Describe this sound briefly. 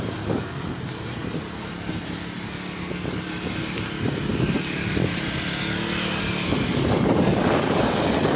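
Pocket bike's small engine running.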